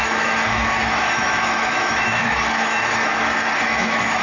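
Electric heat gun running steadily, its fan blowing hot air onto a glazed ceramic wall tile to loosen it for removal.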